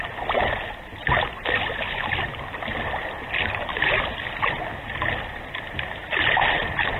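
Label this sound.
kayak paddle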